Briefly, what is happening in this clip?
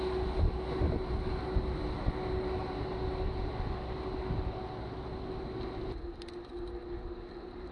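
Wind buffeting a bicycle-mounted action camera's microphone at road speed, over steady road noise. Motor traffic passes on the highway.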